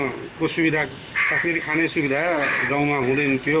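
A man speaking in continuous, loud talk.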